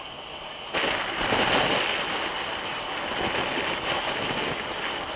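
Wind buffeting a microphone held out of the window of a moving train: a loud, crackling rush that starts suddenly about half a second in, over the running noise of the train.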